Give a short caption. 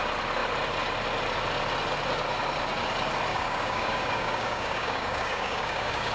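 Mack E7-300 12-litre inline-six turbo diesel of a 1992 Mack CH613 truck running steadily.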